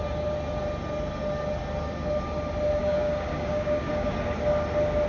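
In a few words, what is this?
train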